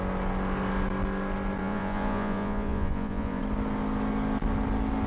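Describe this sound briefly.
Honda Civic EG's swapped-in GSR (B18C) 1.8-litre DOHC VTEC four-cylinder, heard from inside the cabin on a full-throttle pull.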